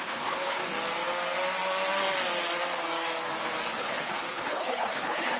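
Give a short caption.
Engines of several demolition derby compact cars revving up and down at once as they drive and ram one another, their pitches rising and falling over each other.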